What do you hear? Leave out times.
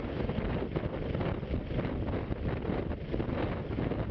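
Helicopter descending to land close by, its rotor and engine giving a steady hum with several held tones.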